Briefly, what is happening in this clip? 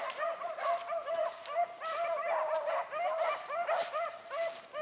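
A pack of beagles baying as they run a rabbit's track: many short, rapid hound calls overlapping one another.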